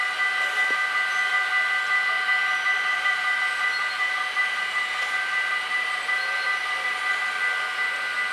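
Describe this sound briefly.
Dutch automatic half-barrier level-crossing warning bells ringing continuously as the barriers come down.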